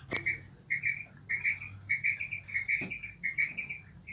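Female quail calling: short chirping notes in quick clusters, repeated over and over. There is a sharp click about a third of a second in.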